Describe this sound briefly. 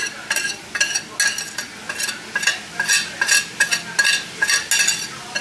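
Wire whisk beating a sauce in a stainless steel pot.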